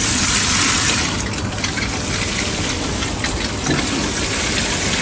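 Water showering from the rose of a plastic watering can onto compost in a plastic bucket: a steady hiss of spray that eases a little about one and a half seconds in.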